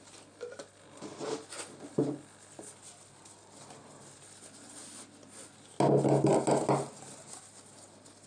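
Kitchen knife cutting on a hard chopping board: a quick run of sharp knocks about five and a half seconds in, after a few lighter taps and handling sounds on the board.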